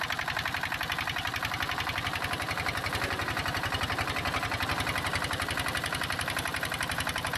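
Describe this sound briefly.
Small fishing boat's engine running steadily under way.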